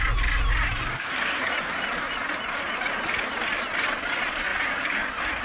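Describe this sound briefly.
A huge colony of northern gannets calling, a continuous chorus of harsh, overlapping cries.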